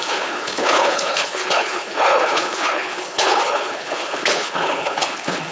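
Footsteps and scuffs on a debris-strewn concrete floor in a small room, a run of irregular knocks about once a second.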